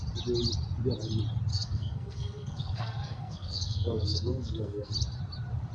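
Small birds chirping over and over, faint, with short high calls following each other throughout, over a steady low background rumble.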